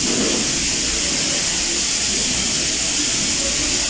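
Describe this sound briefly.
Steady background hiss.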